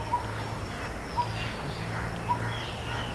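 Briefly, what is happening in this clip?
Outdoor bird ambience.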